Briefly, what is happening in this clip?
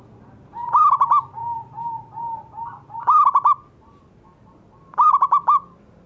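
Zebra dove (perkutut) calling.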